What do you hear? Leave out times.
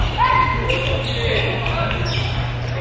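A basketball bouncing repeatedly on a hardwood gym floor as players dribble, with voices calling out in an echoing gymnasium. A steady low hum runs underneath.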